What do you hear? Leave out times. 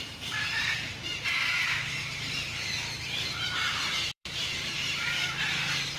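Parrots and other aviary birds calling: a steady chatter of chirps and squawks.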